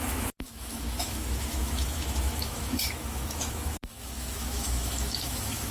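Rahu fish steaks sizzling in shallow oil in a nonstick frying pan, a steady crackle with scattered ticks and one sharper pop a little past the middle. The sound cuts out for an instant twice.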